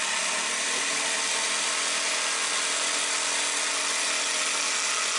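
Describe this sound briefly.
Bosch jigsaw with a PMMA blade cutting acrylic sheet at a higher speed setting: a loud, steady motor whine with blade rasp that starts abruptly.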